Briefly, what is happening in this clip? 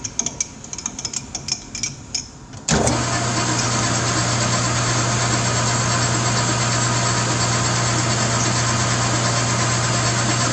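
A few light clinks and knocks of metal being handled.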